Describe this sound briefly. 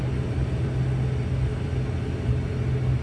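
ATR 72-600 turboprop engines and propellers running at low power as the aircraft taxis after landing, heard inside the passenger cabin: a steady drone with a deep hum.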